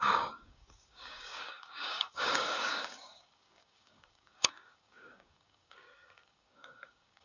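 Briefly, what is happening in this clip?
A man breathing out heavily in several sighs and breaths, the first with a low voiced groan.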